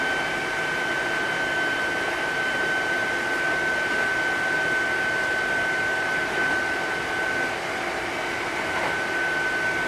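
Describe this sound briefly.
Kintetsu 8000 series electric train running steadily between stations, heard from inside the passenger car: a steady rumble of running noise under a high whine that eases slightly lower in pitch.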